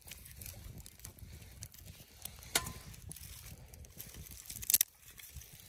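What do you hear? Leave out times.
Small wood fire of feather-stick shavings crackling as it catches in a folding metal wood stove, with several sharp louder pops scattered through.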